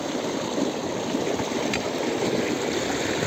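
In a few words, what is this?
water gush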